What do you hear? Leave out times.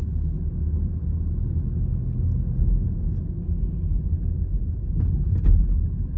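Steady engine and road rumble inside a moving car.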